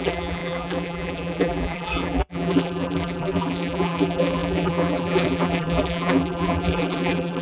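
Passenger train running, heard from an open door or window: a steady rumble with irregular clicks of the wheels over rail joints. There is a brief dropout about two seconds in.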